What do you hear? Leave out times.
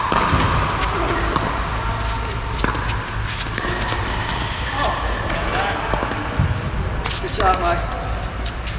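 Pickleball rally: an irregular series of sharp pops as paddles strike the hard plastic ball, along with the ball bouncing on the court, over a background of voices.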